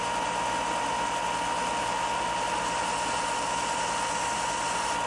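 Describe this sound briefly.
Bench belt sander with a coarse 60-grit belt switching on and running steadily with a whine.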